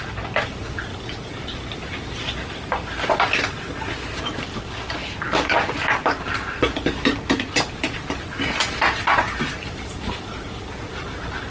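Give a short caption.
Dry-erase marker scratching on paper with the sheets rustling.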